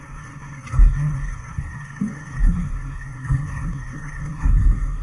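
Low, irregular rumbles and thumps on a boat on the water, roughly once a second and strongest about a second in, over a faint steady hiss.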